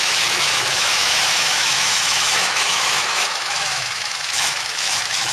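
Demolition derby pickup truck engines running hard, loud and steady, with the engine pitch dipping and climbing again in the second half as a truck throttles back and accelerates.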